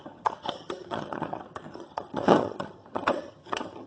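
Thin clear plastic blister tray crackling and clicking as headphones are pulled out of it: a run of sharp crinkles and taps, loudest about two and a half seconds in.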